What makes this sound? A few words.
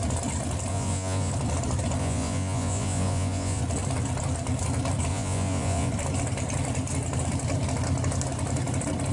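car engine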